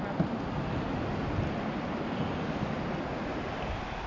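Steady rush of river whitewater pouring over a concrete weir, with one light knock about half a second in.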